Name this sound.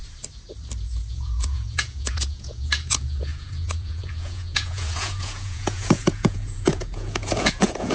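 knocking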